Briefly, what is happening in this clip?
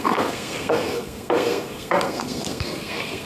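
Close-up eating sounds: a wooden spoon scooping through wobbly agar-agar jelly (a raindrop cake) on a wooden board, with wet mouth sounds of eating it, heard as irregular short clicks and squelches.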